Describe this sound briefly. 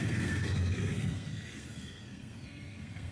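Double-stack container freight train rolling past, its wheels rumbling steadily on the rails.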